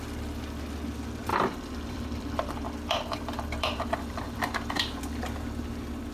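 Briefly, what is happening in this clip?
Onion and mushroom gravy bubbling in a skillet as a wooden spoon stirs it, over a steady low hum.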